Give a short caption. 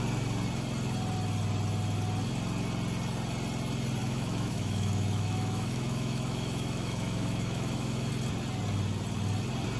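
Wood-Mizer band sawmill's engine running steadily.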